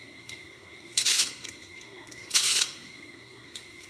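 A tall salt mill grinding salt into a pot of water, in two short bursts about a second and a half apart.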